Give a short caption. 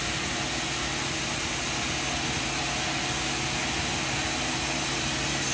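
Sawmill machine running steadily, its motor giving an even drone with a constant low hum and no cuts or changes.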